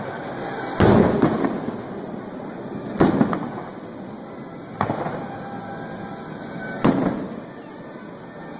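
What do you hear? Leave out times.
Aerial fireworks shells bursting.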